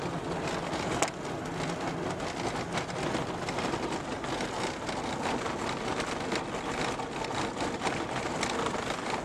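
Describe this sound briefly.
Vehicle cabin noise while driving an unsealed dirt track: engine running under a steady rush of tyre and road noise with constant rattling from the rough surface.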